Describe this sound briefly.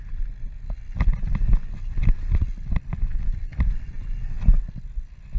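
Mountain bike ridden fast over packed-dirt jumps: tyres rumbling on the dirt and wind buffeting the action camera's microphone.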